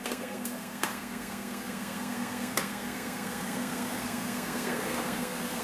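A steady low mechanical hum with a hiss of room noise throughout, with a few light clicks in the first three seconds and faint voices in the background near the end.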